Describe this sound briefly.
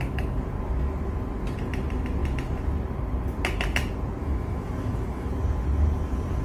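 Scattered sharp clicks and taps from bottles and containers being handled.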